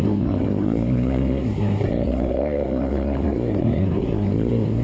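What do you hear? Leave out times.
Motorcycle engine running under load up a dirt climb.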